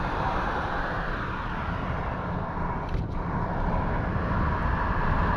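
Steady road noise inside a car moving at motorway speed: tyre and wind rumble through the cabin, with a brief click about three seconds in.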